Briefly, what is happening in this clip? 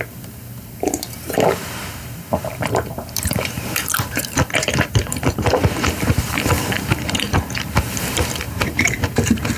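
Close-miked chewing of a raw carabinero prawn: dense, quick wet clicks and smacks.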